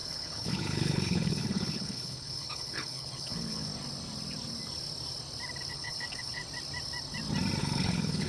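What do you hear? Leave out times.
American alligator bellowing.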